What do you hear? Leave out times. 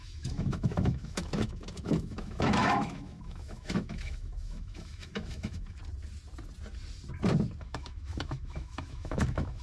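Irregular plastic knocks and thunks as tomatoes are set into a refrigerator's crisper drawer and items inside the open fridge are handled, with a few louder thuds at intervals.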